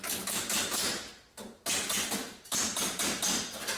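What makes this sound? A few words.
hand tool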